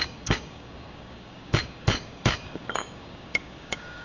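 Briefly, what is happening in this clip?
A hammer striking a steel chisel.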